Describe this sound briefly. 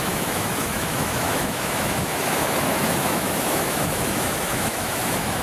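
Lake Superior waves breaking and splashing over a rocky shoreline, a continuous wash of surf, with wind blowing across the microphone.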